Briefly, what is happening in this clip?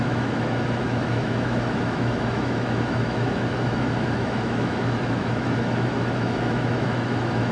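Steady room ventilation noise: a constant low hum under an even rushing hiss, with a faint steady whine above it, unchanging throughout.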